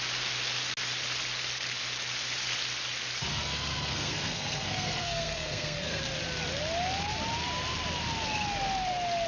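Steady hiss of heavy rain with a low hum beneath it. About three and a half seconds in, a siren starts wailing, sweeping up and falling slowly, two cycles.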